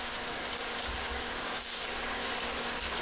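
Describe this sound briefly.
Peas and potatoes in masala cooking in a pot on an induction cooktop: a steady frying sizzle under a low hum.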